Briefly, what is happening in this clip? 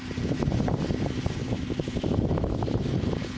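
Wind buffeting the microphone in gusts, over the faint steady hum of a combine harvester working the field.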